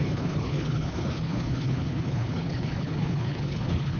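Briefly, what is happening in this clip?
Diesel-hauled passenger train, the KA Argo Dwipangga, running past close by, loud and steady.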